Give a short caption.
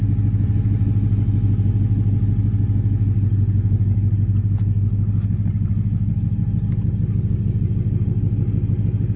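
Supercharged V8 of a Nissan Titan XD idling steadily through a custom 4-inch exhaust, still cold and warming up after a remote start.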